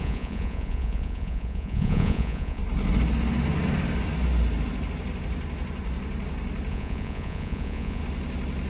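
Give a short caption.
1967 Porsche 912's air-cooled flat-four engine running at idle as it warms up after a cold start, heard from inside the cabin.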